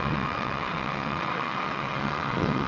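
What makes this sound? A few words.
ambience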